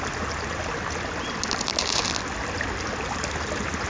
Vilkabrukiai, Lithuania, soundscape with VLF
Standing in the middle of the road with VLF receiver. distant streamlet, car passing by and distant lightnings cracklings on VLF...